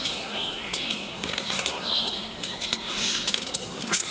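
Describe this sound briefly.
Clementine peel grated on a stainless-steel hand grater.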